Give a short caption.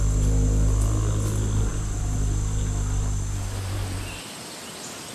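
Wildflower-meadow ambience: birds chirping and insects trilling.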